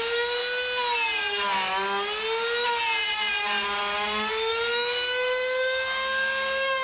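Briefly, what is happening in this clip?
A few knocks.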